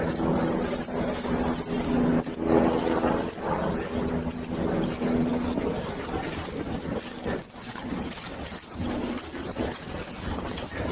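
Footsteps and brush rustling as a handler moves through leaf litter and undergrowth behind a tracking dog on a leash. A steady low mechanical drone sits under it and fades out about five seconds in.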